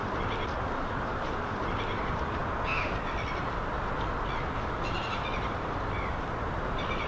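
Outdoor ambience: a steady background hiss with birds chirping in short calls every second or so.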